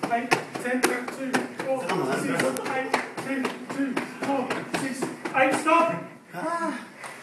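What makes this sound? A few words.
punches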